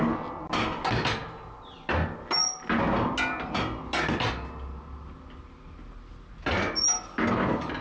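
A run of sharp metal clanks and knocks, some with a short high ring, from the snow plow and its lift linkage on a 2000 Polaris Sportsman 335 ATV being worked. There is a pause of about two seconds, then two last clanks near the end.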